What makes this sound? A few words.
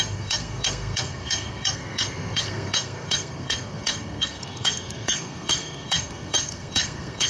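hammer on anvil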